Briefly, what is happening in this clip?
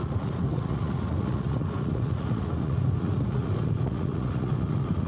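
Motor scooters riding along a road, heard from one of them: steady engine and road noise with no break.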